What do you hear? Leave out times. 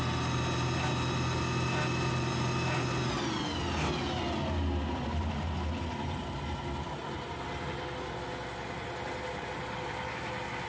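Scorpion light tank's engine running at raised revs.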